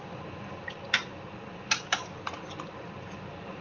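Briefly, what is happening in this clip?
Metal ladle clinking and scraping against the inside of an aluminium pressure cooker pot while stirring chicken pieces in water.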